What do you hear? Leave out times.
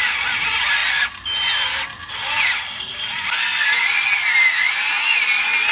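Small electric motors and plastic gearboxes of toy remote-control trucks whining as they strain to tow trailers loaded with sand. The whine wavers in pitch and cuts out briefly several times.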